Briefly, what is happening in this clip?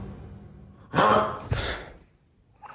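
A person breathing heavily in sleep.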